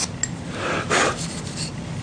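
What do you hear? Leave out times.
Carving knife slicing small chips from a hand-held wooden figure: a few faint short cuts.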